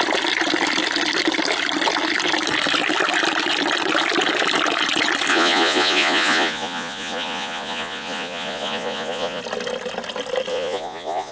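Spring water running from a metal pipe spout and splashing onto wet wooden boards over a basin. About six and a half seconds in it cuts suddenly to a quieter, thinner flow.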